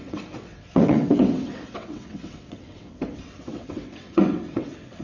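Steel bolt sockets handled in a moulded plastic tool case: a knock about a second in, another about four and a half seconds in, and a sharp click near the end, with light handling noise between.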